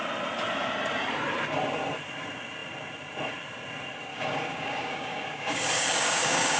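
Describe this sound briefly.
LPG-oxygen cutting torch hissing as its flame plays on steel.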